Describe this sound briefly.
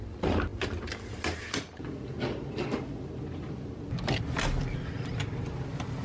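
A hard-shell suitcase being shut and handled.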